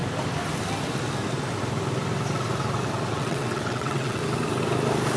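A motor engine running steadily, a low droning hum that grows a little louder near the end.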